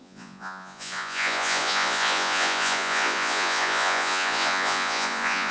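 Audience applauding. The clapping rises about half a second in and then holds steady.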